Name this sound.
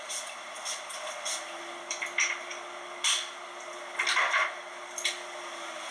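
perfume spray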